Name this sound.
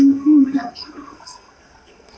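baby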